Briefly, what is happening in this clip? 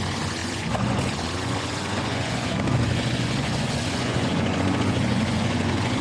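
Several small-car engines revving hard in a demolition derby, the pitch rising and falling again and again as the cars push and shove against each other, with a few knocks of metal.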